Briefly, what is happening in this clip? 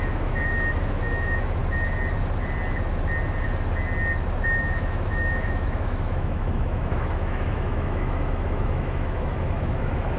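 Mack Pinnacle semi truck's diesel engine running with a steady low hum.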